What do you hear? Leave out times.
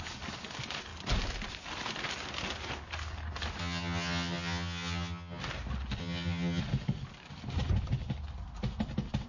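CanaVac central vacuum power unit motor running, switched on to shake the dirt loose from its filter bag, while the plastic trash bag held around the unit rustles and crinkles.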